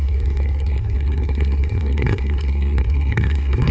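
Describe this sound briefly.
1974 Cessna 172's Lycoming O-320 four-cylinder engine and propeller running at taxi power, heard from inside the cockpit as a steady, vibration-laden rumble.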